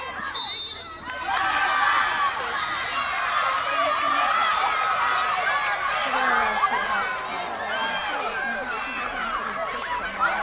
Oxford, Oxfordshire, UK - Sports Day Race, 2014
Noise / sound of the two key-stages' sports day at St Barnabas School. A race takes place during the recording. Recorded with a Zoom H4n with Windcat on, close to the 'spectators'.